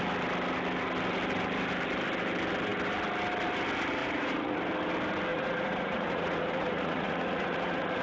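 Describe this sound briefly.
A fishing boat's engine running steadily under way, heard loud from inside the wheelhouse, its pitch dipping and rising slightly a few times.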